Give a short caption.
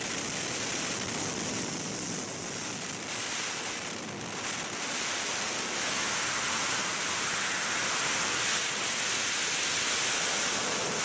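Steady rushing of freefall wind blowing over a skydiver's camera microphone.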